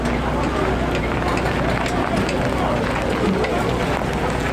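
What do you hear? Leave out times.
Several people talking and chattering over one another, with a steady low engine hum underneath.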